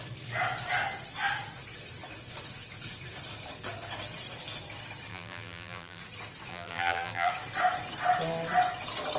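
Water pouring from an aluminium kettle into a wide aluminium pot of sautéed mushrooms and noodles. Over it, short pitched calls repeat: a few about half a second in, then a quicker run of about seven near the end, louder than the pouring.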